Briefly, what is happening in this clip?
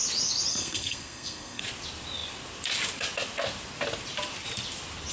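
Machete chopping bamboo poles.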